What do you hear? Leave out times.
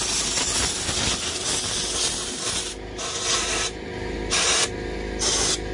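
Compressed-air blow gun on an air hose hissing as it blows out an engine's pushrods. It gives a long blast.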